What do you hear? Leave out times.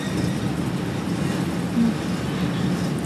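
A train running steadily, heard from inside the carriage: an even rumbling noise with a constant low hum underneath and an occasional faint click.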